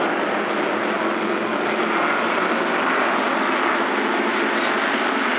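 A field of modified race cars running at race speed, their engines making a loud, steady drone as the pack goes around the track.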